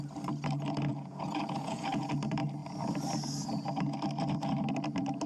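Vehicle on the move: a steady low engine hum with frequent knocks and rattles from the road.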